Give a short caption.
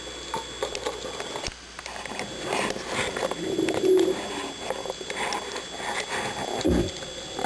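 Underwater sound picked up through a diver's camera housing.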